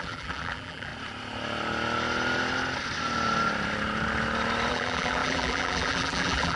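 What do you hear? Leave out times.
Suzuki V-Strom 650's V-twin engine accelerating through the gears: its pitch rises in several runs, each broken off by a gear change.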